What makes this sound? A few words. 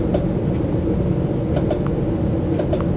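computer mouse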